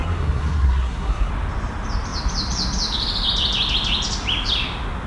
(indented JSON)
{
  "title": "Klaipėda, Lithuania, at school - laipėda, Lithuania, at school",
  "date": "2021-07-02 17:20:00",
  "description": "The soundscape at Zaliakalnis school. A pair of drunkards...",
  "latitude": "55.70",
  "longitude": "21.14",
  "altitude": "9",
  "timezone": "Europe/Vilnius"
}